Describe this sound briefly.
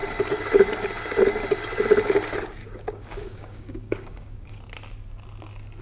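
Cordless drill with a mixing paddle running in a gallon can, stirring the urethane coating with a steady whine and churning.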